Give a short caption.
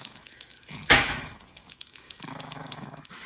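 Small white dog mouthing and tugging at a yellow banana plush toy held out by hand, with a few short sharp sounds.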